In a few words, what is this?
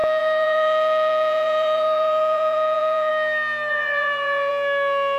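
siren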